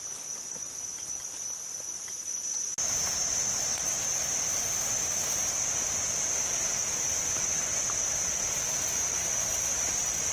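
Steady high-pitched drone of forest insects. About two and a half seconds in it gets louder, and an even rushing background noise comes up under it.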